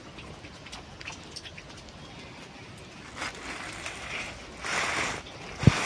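Mostly near silence with faint scattered ticks, then rustling in nest straw as a hen shifts on her nest. A soft thump comes near the end.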